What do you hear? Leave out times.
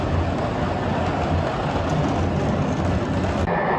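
Lionel O-gauge model trains running on three-rail layout track: a steady rolling hum.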